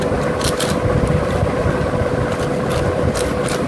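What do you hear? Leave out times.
Plastic 6x6 Rubik's cube being turned by hand.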